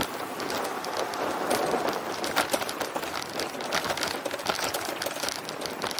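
Riding a bicycle on city streets: a steady rush of road noise with many small rattles and clicks.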